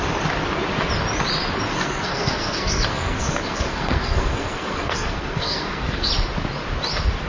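Small birds calling in the woods, many short high chirps that fall in pitch, coming thickly from about half a second in, over a steady hiss of running stream water. Faint footsteps on a gravel path tick underneath.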